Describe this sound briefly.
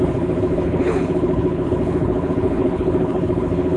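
A vehicle engine running steadily under way, heard from on board, with road rumble underneath.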